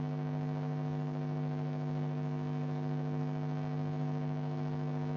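Steady electrical hum with a faint hiss underneath: the recording's constant background noise, with nothing else happening.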